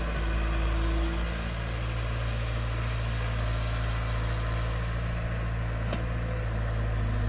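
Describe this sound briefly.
Diesel engines of a tracked excavator and a farm tractor running steadily while the excavator digs soil and loads it into the tractor's trolley.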